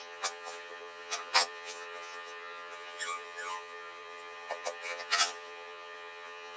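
Clinks and knocks of metal tools and engine parts being handled on a steel workbench over a steady hum, with the sharpest knock about a second in and a short run of quick clicks a little later.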